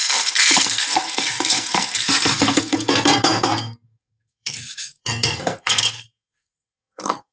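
Washed whole moong and split chana lentils, wet with rinse water, poured from a plastic tub into a metal pressure cooker, the grains pattering and rattling on the pot's base for about four seconds. Then a few short scrapes and clinks of a steel ladle against the inside of the cooker, the last near the end.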